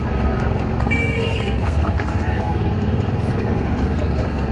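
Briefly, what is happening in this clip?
Busy street ambience at a roadside food stall: a steady rumble of motorcycle and traffic engines under background voices.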